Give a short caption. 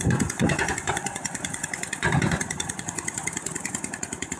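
Two-wheel walk-behind tractor's single-cylinder diesel engine running under load as it plows through flooded paddy mud: a rapid, steady chugging that swells louder several times and eases back.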